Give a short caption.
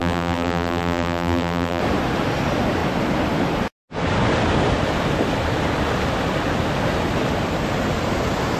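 Waterfall and river rapids giving a loud, steady rush of water.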